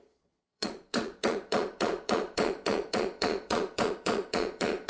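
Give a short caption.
Rapid hammer blows on a steel punch, driving the old wooden handle out of the eye of a ball-peen hammer head, each strike ringing metallically.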